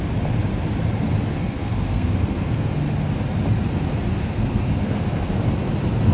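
Strong wind buffeting the microphone: a steady low rumble with a fainter hiss above it.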